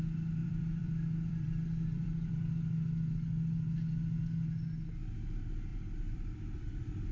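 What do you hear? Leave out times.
John Deere 8650 four-wheel-drive tractor's six-cylinder diesel engine running steadily under load while it pulls a grain cart.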